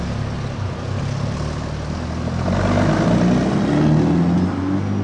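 Aston Martin DB5's straight-six engine idling steadily, then revving up through a rising pitch about halfway in as the car pulls away, and growing fainter near the end.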